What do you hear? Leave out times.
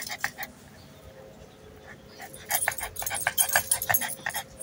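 Pug panting faintly.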